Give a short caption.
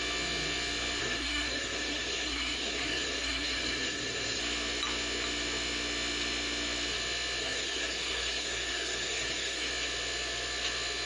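Powered hydraulic pump running steadily to drive a hydraulic press ram, a constant hum made of several fixed tones.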